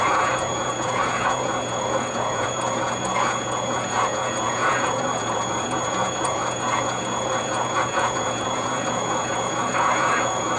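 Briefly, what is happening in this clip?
Valve seat cutting machine with a single-blade radius cutter cutting a hard exhaust valve seat in a cylinder head: a steady machine whine with the scraping of the blade in the seat, the cutter fed down slowly to let it cut.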